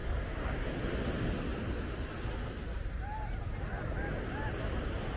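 Small sea waves breaking and washing up on a sandy beach, a steady rush of surf that swells about half a second in, with wind rumbling on the microphone. Faint far-off voices of people on the beach come through about halfway through.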